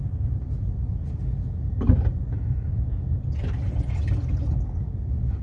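Water poured from a plastic bottle into a graduated cylinder, then tipped through a funnel into a plastic bottle, measuring water for diluting photographic chemistry. A short knock comes about one and a half seconds in, and a low steady hum runs underneath.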